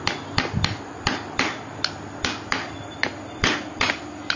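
Hammer taps driving a new centre support bearing (long shaft mounting) onto the propeller shaft: a run of sharp strikes, about two to three a second, irregularly spaced.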